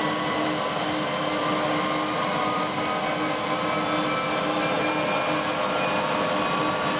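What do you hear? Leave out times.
Aérospatiale SA 342 Gazelle helicopter running on the ground, its Astazou turboshaft and rotor giving a steady high turbine whine that rises slowly in pitch as the engine winds up.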